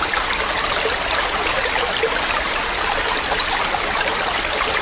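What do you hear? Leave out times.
River water flowing steadily: an even, continuous rush with fine bubbling texture and no pauses.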